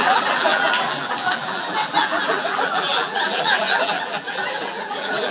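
A club audience laughing after a punchline. The laughter is loudest at first and dies down after a couple of seconds into scattered chuckles and murmurs.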